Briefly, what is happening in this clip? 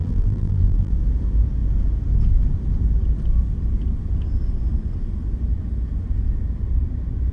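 Car engine and road rumble heard inside the cabin as a manual car pulls away gently under light throttle.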